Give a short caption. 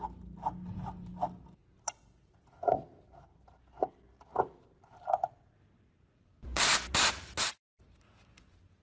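Screwdriver working at rusted steel screws in a mechanical scale's casing: metal-on-metal scraping and grinding in separate bouts as the bit bites and turns, with scattered clicks and two louder harsh scrapes.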